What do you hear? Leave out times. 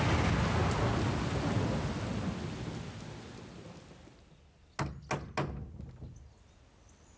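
Steady rain with thunder.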